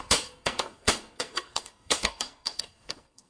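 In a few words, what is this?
switches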